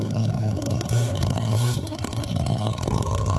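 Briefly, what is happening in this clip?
Gas RC catamaran's small two-stroke engine running at high revs out on the water.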